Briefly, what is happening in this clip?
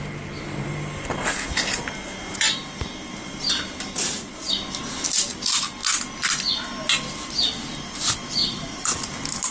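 Scattered sharp clicks and crinkles from handling crisp fried puris and a plastic bag.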